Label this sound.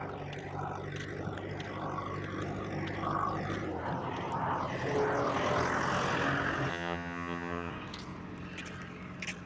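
tractor engine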